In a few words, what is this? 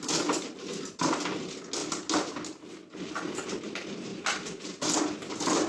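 hand tools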